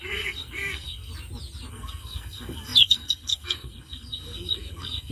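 Baby chick peeping, a steady string of short, high, falling peeps a few times a second, the loudest a little after two and a half seconds in. Two lower calls come near the start, over a low rumble.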